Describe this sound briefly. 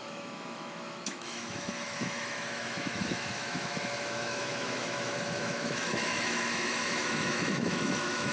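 Outdoor condensing unit of a central air conditioner running: a steady whir from the condenser fan with the compressor's hum and several steady tones under it. A few short knocks sound over it.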